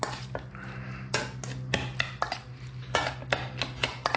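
Metal spoon stirring and scraping in a stainless steel mixing bowl, tossing roasted beets with sliced red onion and pine nuts, with frequent irregular clinks against the bowl. A steady low hum runs underneath.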